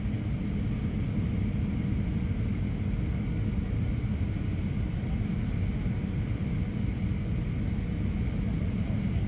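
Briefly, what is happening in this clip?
Steady cabin noise inside an Airbus A320 on approach: a constant low rumble of jet engine and airflow, with a faint steady whine above it.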